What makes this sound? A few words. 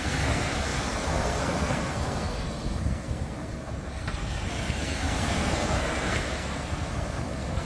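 ocean waves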